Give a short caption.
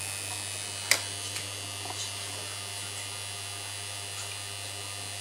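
Steady electrical hum from the home-built punched card reader's motor and electrics, with a handful of light, sharp mechanical clicks scattered through it.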